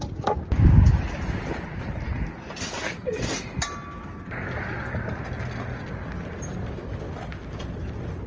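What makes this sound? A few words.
clinking objects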